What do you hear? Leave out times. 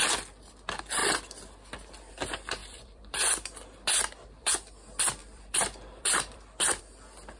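Freshly sharpened Fallkniven F1 VG10 knife slicing through sheets of paper in a series of short swishing cuts.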